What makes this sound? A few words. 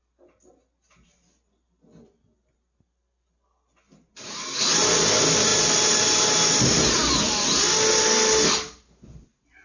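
drill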